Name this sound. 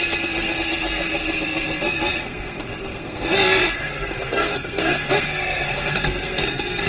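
engine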